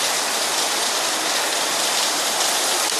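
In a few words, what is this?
ambient noise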